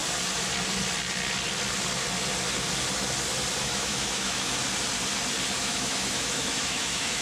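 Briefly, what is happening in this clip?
Pressure washer running steadily: a constant engine drone under the hiss of high-pressure water spraying the concrete from the surface cleaner.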